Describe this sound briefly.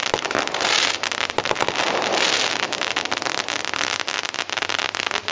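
Crackling fireworks.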